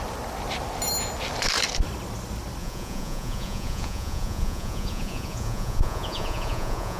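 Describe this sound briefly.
Hands handling fishing lures and a plastic tackle box.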